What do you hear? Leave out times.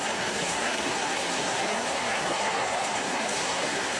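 A WDP4D diesel locomotive sounds its air horn in two long blasts as it approaches.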